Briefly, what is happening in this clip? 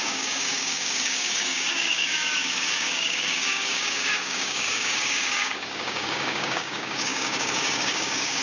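Sawmill machinery running steadily with an engine sound.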